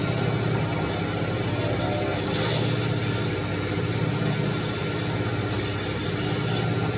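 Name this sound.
lathe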